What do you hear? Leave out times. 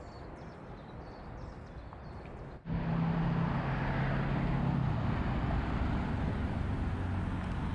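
Road traffic.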